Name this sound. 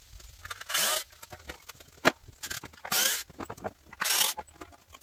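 scraping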